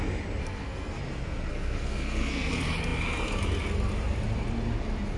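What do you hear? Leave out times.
Road traffic noise on a busy street.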